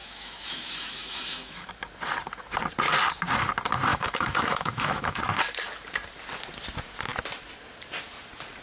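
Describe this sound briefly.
VEX competition robot running: its motors and gears whir in spells that stop and start.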